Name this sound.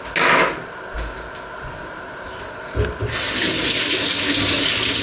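water tap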